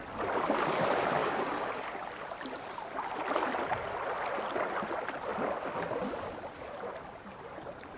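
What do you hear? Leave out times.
Small waves lapping and sloshing against a rock at the waterline of a calm sea. They come in irregular surges, with a few small splashes.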